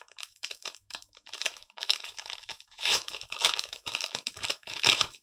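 Foil wrapper of a Pokémon booster pack crinkling as it is handled and torn open, with the loudest crackling about two and a half seconds in and again about four and a half seconds in.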